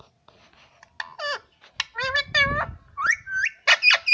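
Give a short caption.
Indian ringneck parakeet calling.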